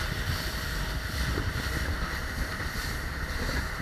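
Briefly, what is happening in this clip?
Grady-White powerboat under way: wind rushing over the microphone and water rushing past the hull, with a steady engine drone underneath.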